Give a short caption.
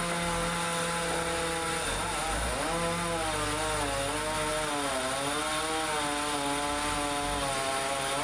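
Large band sawmill running continuously, a steady mechanical hum with a high hiss.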